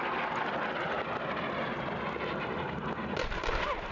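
Airstrike bombs exploding: two heavy booms a fraction of a second apart, about three and a half seconds in. Before them, a steady rushing noise that fits warplanes overhead.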